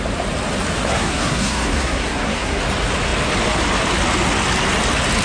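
A pack of track bikes whirring past on the wooden velodrome boards, the tyre noise swelling as the riders come close to a peak about four and a half seconds in, over a general hubbub in the hall.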